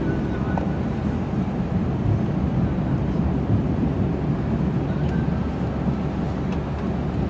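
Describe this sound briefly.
Steady in-cabin driving noise of a petrol car moving slowly on a rain-soaked street: engine and tyres on wet tarmac, with rain on the car.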